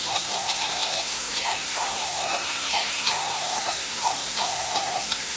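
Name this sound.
bird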